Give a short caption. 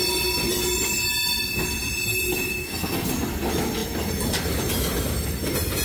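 Freight cars of a mixed manifest train rolling past close by, the wheel flanges squealing against the rails in high, steady tones that come and go in several long stretches, over the low rumble of the wheels.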